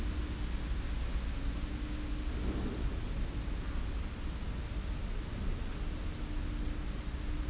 Via Franca, Trieste, Italy - at night
9 September 2013